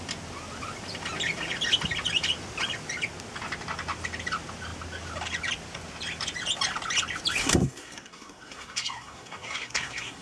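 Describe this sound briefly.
Aviary bird sounds: a steady scatter of short chirps and clicks.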